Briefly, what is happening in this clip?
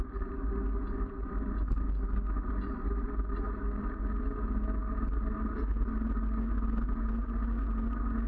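Wind buffeting the microphone of a handlebar-mounted camera on a moving bicycle: a steady low rumble with a constant hum above it.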